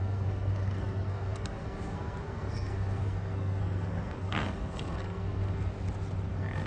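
A steady low mechanical hum, like a motor running at constant speed, with a couple of brief rustles in the second half.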